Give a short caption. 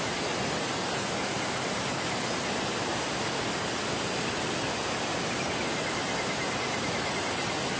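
Small waterfall cascading over rock ledges and between boulders into a pool: a loud, steady rush of falling water.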